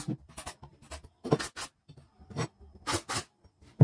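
A hand brushing sawdust across a plywood sheet: a series of short, irregular rubbing swishes, some in quick pairs.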